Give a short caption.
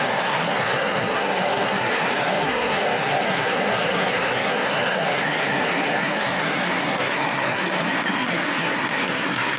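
Mountain creek rushing over rocks.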